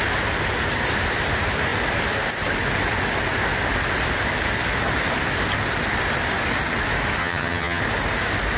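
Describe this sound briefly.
Steady rain falling on the ground and surfaces, an even, unbroken hiss.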